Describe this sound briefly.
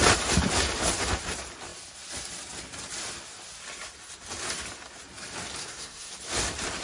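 Nylon pump sack rustling and crinkling as it is filled and squeezed to inflate a sleeping mat.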